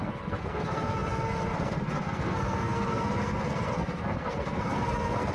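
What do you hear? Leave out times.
Motorcycle engine running steadily during a ride.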